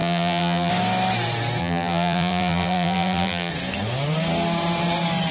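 Petrol chainsaw running at high revs. Its pitch sags and climbs back twice, about one and a half seconds in and again around four seconds.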